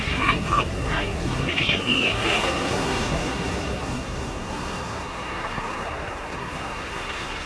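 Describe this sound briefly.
Surf washing in on a sandy beach in slow swells.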